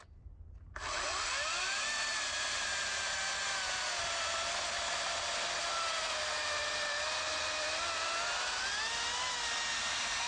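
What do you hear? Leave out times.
Ryobi 40-volt brushless cordless chainsaw cutting through a log. The electric motor's whine spins up, sags in pitch as the chain bites into the wood, and rises again as each cut frees. There are two long cuts.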